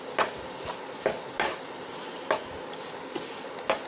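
Wooden spatula knocking and scraping against a nonstick frying pan while stirring fried rice, with about six sharp knocks at uneven intervals.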